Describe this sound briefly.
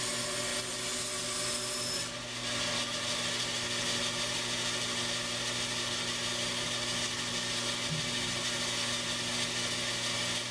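Rebuilt bandsaw running with its blade cutting wood, a steady motor hum over the sawing.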